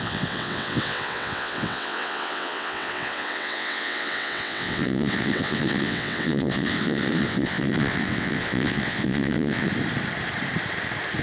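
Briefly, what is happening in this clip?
Small stream pouring into a pond over a low stone edge: a steady rushing and splashing of water.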